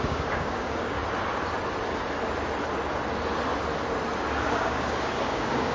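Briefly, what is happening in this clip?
Crickets chirring steadily and high-pitched, over a faint low hum from a Siemens Smartron electric locomotive rolling slowly by with a container train.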